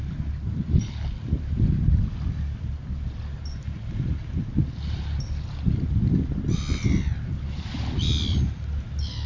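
Wind buffeting the microphone, with a few harsh bird calls over it; the loudest calls come about seven and eight and a half seconds in, and again near the end.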